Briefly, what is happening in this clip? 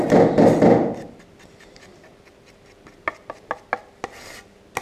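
Spreader scraping and smearing a mix of fibreglass and universal body filler across a steel mixing plate.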